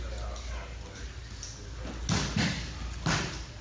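Three sharp slaps of bodies and hands on foam grappling mats during a jiu-jitsu roll: two in quick succession a little past halfway, then a third about three quarters of a second later.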